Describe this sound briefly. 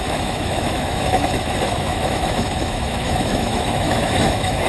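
Steady hiss and rumble of a seated snow rider's runners sliding over groomed snow while towed up a T-bar lift.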